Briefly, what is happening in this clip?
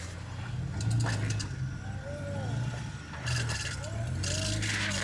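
Small four-cylinder rock-crawler engines pulling at low speed over boulders, revving up and easing off several times. Scraping and knocking of tyres and underbody against rock at intervals.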